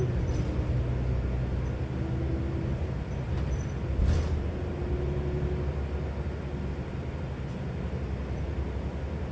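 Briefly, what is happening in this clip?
New Flyer XD60 articulated diesel bus heard from inside the cabin: a steady low engine rumble.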